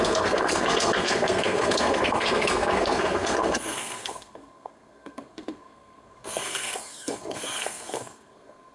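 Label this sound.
immersion blender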